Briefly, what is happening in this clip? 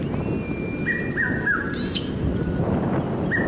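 Wild birds calling around a waterhole.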